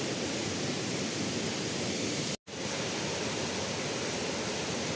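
Waterfall rushing steadily over rock into a pool, an even wash of falling water. The sound cuts out for an instant a little past two seconds in, then carries on unchanged.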